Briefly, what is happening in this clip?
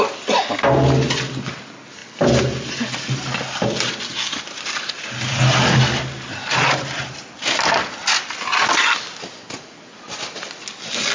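Irregular knocks and scrapes of wooden boards being handled against a plastic drum as it is loaded.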